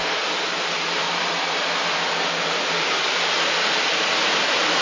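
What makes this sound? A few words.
rushing air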